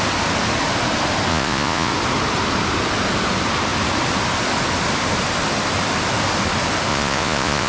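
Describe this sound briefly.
Fast mountain creek rushing over rocks in whitewater rapids, a steady, unbroken rush of water.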